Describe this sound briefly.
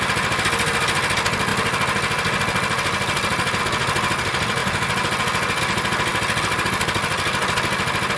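Gasoline engine of a modified Harbor Freight portable band sawmill running steadily.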